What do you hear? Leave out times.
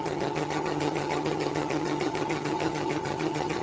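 CNY portable embroidery machine stitching a design, its needle working in rapid, even strokes over a steady motor whine.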